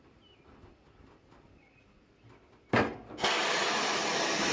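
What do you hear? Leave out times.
Coats 1010 tire changer at work as a tire bead is worked onto a rim.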